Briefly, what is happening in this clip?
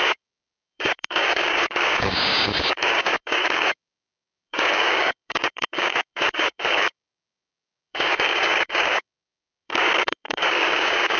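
Narrowband FM receiver hiss from an RTL-SDR on the 2-metre band, cutting in and out abruptly many times as the squelch opens and closes while the receiver is tuned across channels.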